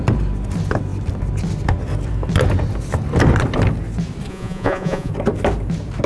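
Plastic push-pin clips being pried out of a plastic cover with hand tools, and the cover being handled: a string of irregular clicks and knocks, the loudest a little past the middle.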